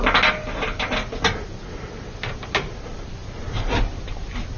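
Scattered metal clicks and knocks from the replacement blower motor and its mounting arms being handled and seated in the air handler's blower housing, the loudest cluster at the start.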